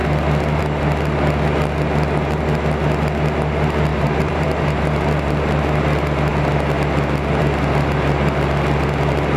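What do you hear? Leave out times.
Cabin noise of a Piper PA-23 Geronimo twin in flight: its two piston engines and propellers make a steady, low drone with airflow noise over it, while the plane is on final approach.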